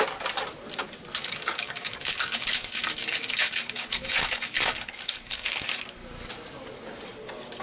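Crinkling and tearing of a trading-card pack's foil wrapper as it is torn open and handled by hand: a run of irregular crackles, loudest a little past the middle, that dies away about two-thirds of the way through.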